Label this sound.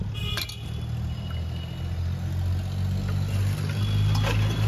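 traffic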